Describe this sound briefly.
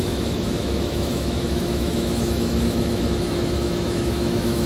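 Hydraulic scrap-metal baler's power unit running steadily: a constant mechanical hum with a steady low whine from the motor and hydraulic pump.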